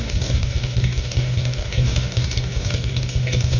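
A small motor or engine running steadily with a low, rapidly pulsing hum.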